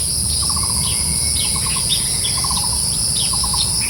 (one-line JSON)
{"title": "中路坑, 桃米里, 埔里鎮 - Bird and insects", "date": "2016-05-06 07:37:00", "description": "Sound of insects, Bird sounds, in the morning, Crowing sounds\nZoom H2n MS+XY", "latitude": "23.95", "longitude": "120.92", "altitude": "585", "timezone": "Asia/Taipei"}